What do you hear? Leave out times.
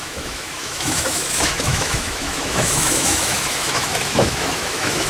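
Wind rumbling on the microphone over sea water sloshing against the boat's hull, with a few short knocks.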